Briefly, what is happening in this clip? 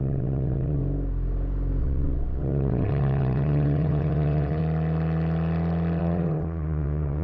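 Kia Rondo's exhaust, recorded close to the tailpipe while driving, with a steady drone under road noise. The pitch rises and levels off several times as the car accelerates.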